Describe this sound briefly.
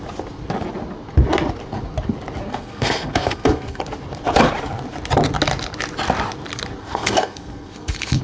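A cardboard trading-card box being torn open and its foil-wrapped card packs crinkling as they are pulled out and stacked: an irregular run of tearing, crinkling and tapping.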